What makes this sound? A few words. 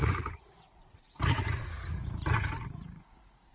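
lion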